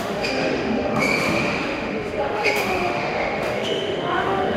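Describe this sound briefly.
Badminton rackets striking a shuttlecock in a doubles rally.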